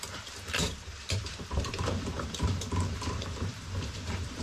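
Lag bolt being wound by hand with a cranked socket brace up into the wooden sill. It makes a low, rough grinding as it turns in the wood, with scattered clicks and knocks, the sharpest about a second in.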